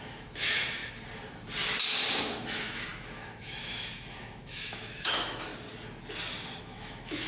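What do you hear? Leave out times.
Repetitions on a chest press machine.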